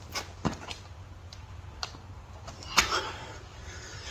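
Hands and feet slapping and knocking on a foam exercise mat during a burpee: a quick run of light taps, a single tap about two seconds in, then a louder knock about three seconds in as the feet land.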